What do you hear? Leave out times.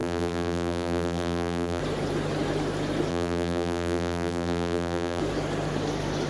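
Aquarium filtration running: water trickling and bubbling steadily in the tank, over a constant low hum.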